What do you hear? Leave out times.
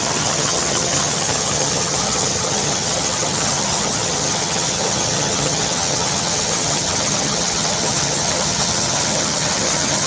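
A small waterfall on a stream, water tumbling over a low drop and rushing steadily with a constant splashing hiss.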